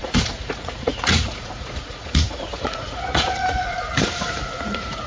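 A rooster crows once, a long drawn-out call that starts about halfway through and fades near the end. Sharp knocks sound about once a second throughout.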